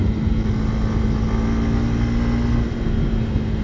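Sport motorcycle riding at a steady pace, its engine holding one even note over a low road and wind rumble, picked up by a helmet-mounted lavalier microphone.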